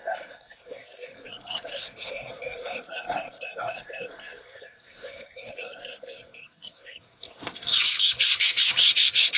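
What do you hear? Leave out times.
Black drongo nestlings begging for food with bursts of rapid, harsh, high-pitched chattering calls.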